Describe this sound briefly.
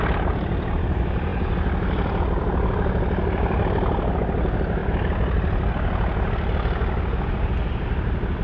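Class 37 diesel locomotives working a railhead treatment train past.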